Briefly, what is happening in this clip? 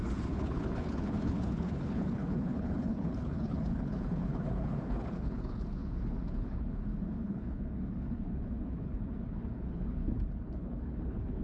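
Automatic car wash heard from inside the car: water and soap spraying and drumming on the windshield and roof over a steady low rumble.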